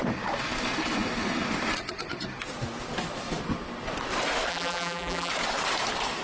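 A gas range's burner igniter clicks rapidly, about five clicks in half a second, as the burner is lit. Later, rice cakes pour into a pot of boiling water with a splashing wash of noise.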